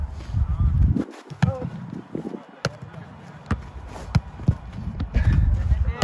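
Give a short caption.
A football being kept up and passed between players: repeated sharp, irregular thuds of the ball on feet, heads and chests.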